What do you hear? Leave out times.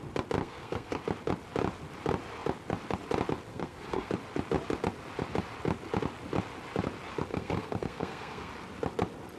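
Starmine fireworks.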